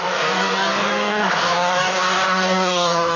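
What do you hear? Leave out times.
Rally car engine revving hard and swooping up and down as a Porsche 911 slides through a corner.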